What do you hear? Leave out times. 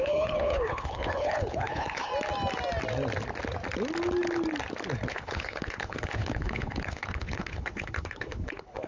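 A crowd of guests clapping.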